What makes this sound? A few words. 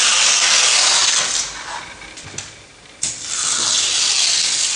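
paper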